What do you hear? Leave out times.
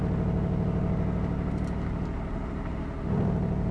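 Ford Mustang GT's 5.0-litre V8 heard from outside the car.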